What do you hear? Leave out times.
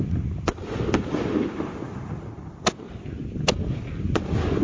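4-inch reloadable canister aerial shells fired from mortar tubes, launching and bursting overhead. About ten sharp booms and cracks sound at irregular intervals over a continuous low rumble and echo.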